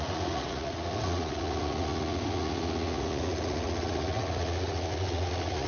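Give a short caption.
Freshly rebuilt Ford 302 small-block V8 with a Holley four-barrel carburettor catching on its first cold start.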